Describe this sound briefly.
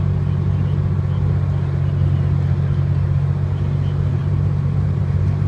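Tow truck engine running steadily, a low even drone, as it powers the winch hauling a submerged car in by cable.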